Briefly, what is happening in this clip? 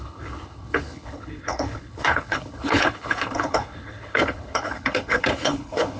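Scattered, irregular light clicks and clinks of cam sprockets being handled and slid onto the camshaft dowels of a Rover K-series twin-cam engine.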